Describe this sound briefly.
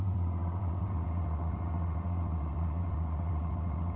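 The Lycoming O-540 six-cylinder engine and propeller of a Piper Dakota running steadily in flight, heard inside the cabin.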